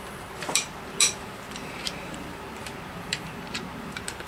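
Sharp metallic clinks and taps, about eight in all, the loudest a little over a second in, as a long bar is worked against a connecting rod and piston inside a small-block Chevy engine block to push the piston out of its cylinder.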